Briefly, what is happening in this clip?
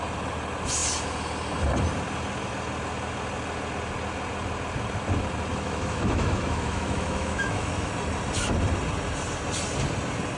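Heavy truck's engine running steadily at low speed, punctuated by several short, sharp air-brake hisses.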